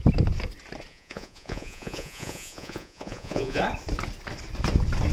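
Footsteps going down stone stairs: irregular taps and shoe scuffs on the steps.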